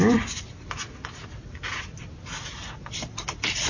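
Pages of a small paperback guidebook being turned by hand: a few soft paper rustles and light flicks, faint.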